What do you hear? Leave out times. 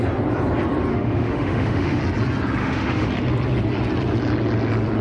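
P-51 Mustang's V-12 piston engine and propeller giving a steady drone as the fighter flies past and banks overhead.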